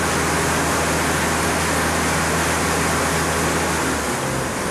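New Holland T7 tractor running at speed on a rolling-road test rig: loud, steady engine and tyre-on-roller noise. A low steady hum under it drops away about four seconds in.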